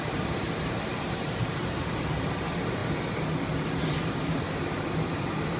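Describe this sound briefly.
Textile ram (tenter frame) line running: a steady industrial machine drone with a low hum and a faint high whine, unchanging throughout.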